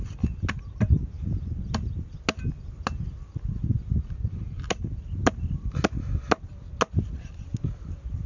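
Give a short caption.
Meat cleaver chopping through a goat carcass on a wooden chopping block.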